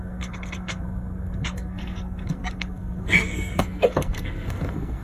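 Tabby cat chattering at a bug she can't reach: a rapid string of short clicking sounds, several a second, with one louder chirp about three seconds in.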